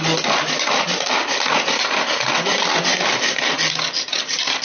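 Pull-string vegetable chopper worked by repeated cord pulls: a fast, rasping clicking whirr as the cord runs out and rewinds and the blades spin inside the bowl.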